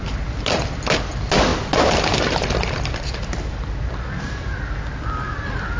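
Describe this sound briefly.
Drill of a ceremonial guard.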